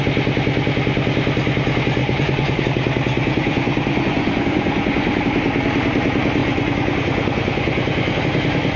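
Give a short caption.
Single-cylinder Chinese horizontal diesel engine running steadily with an even, rapid firing beat.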